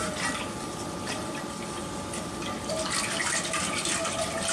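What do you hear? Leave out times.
Whisk stirring milk in a stainless steel saucepan: soft liquid sloshing with light taps and scrapes of the whisk against the pan.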